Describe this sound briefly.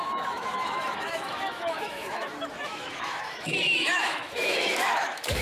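Concert crowd cheering and shouting.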